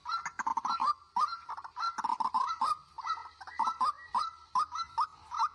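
Waterhen (quốc tơ) calling: a rapid, continuous series of short, honking notes, several a second, with no let-up.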